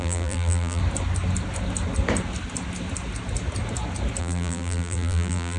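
Mechanical alarm pocket watch movement ticking faintly and steadily, about five ticks a second, with one soft click about two seconds in.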